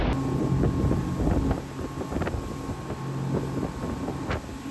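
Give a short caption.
Motorboat engine running under way, with wind buffeting the microphone.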